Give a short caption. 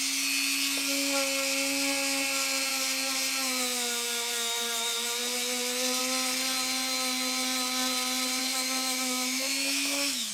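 Dremel rotary tool spinning a cloth buffing wheel against wax polish on a leather shoe toe.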